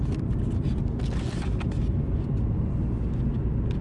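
Steady road and engine rumble inside the cabin of a moving Hyundai taxi, with a few brief rustles and a short rise in hiss about one and a half seconds in.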